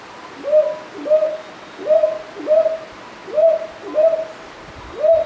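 Northern boobook (brown hawk-owl) giving its paired hoots, hoo-hoo, hoo-hoo, four pairs at a steady pace, each note sliding up slightly into a short level tone.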